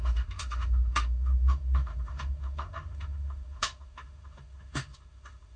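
Small sharp metal clicks and taps of a bolt and nut being fitted by hand into a metal frame, over a low rumble that fades about three and a half seconds in.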